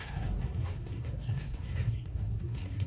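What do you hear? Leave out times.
Small plastic sachets crinkling and tearing as they are handled and opened.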